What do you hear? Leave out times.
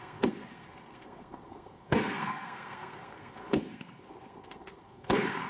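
Red Rhino "Pirates Code" firework cake firing aerial shots one after another.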